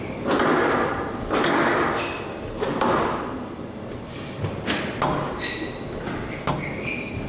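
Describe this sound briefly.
Squash ball struck hard in a long rally.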